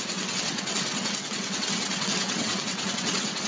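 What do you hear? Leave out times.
Vintage radial aircraft engine running on a test stand, a steady rapid firing beat over a hum.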